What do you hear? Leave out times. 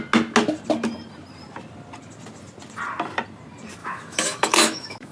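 Scattered sharp knocks and clicks as pine boards of a wooden frame are handled and set in place.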